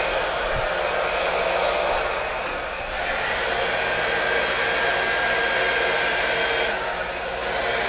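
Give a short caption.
Hand-held hair dryer blowing steadily, used to push wet acrylic pour paint across a canvas.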